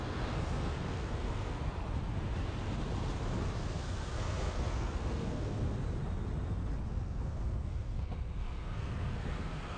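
Airflow buffeting the microphone of a paraglider pilot's camera in flight: a steady, heavy low rumble of wind noise.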